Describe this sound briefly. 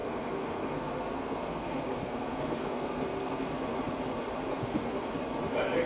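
Steady drone of a ship's engines and machinery heard on board while under way, even in level throughout with a mix of low hums.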